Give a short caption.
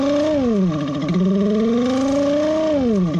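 Scooter engine revved up and down with the throttle: several quick blips that rise and fall back.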